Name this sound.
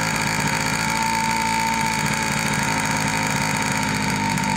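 scooter engine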